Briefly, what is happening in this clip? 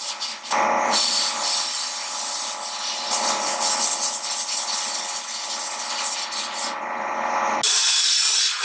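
Abrasive blasting in a sandblast cabinet: the blast gun hisses in repeated bursts as it is triggered against brass blow-torch parts, over a steady background drone.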